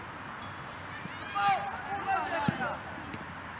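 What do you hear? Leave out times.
Shouts and calls from young football players and sideline spectators over a steady outdoor background, with a few short thuds of the ball being kicked.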